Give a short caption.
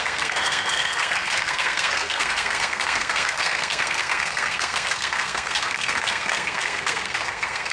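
Ringside audience applauding.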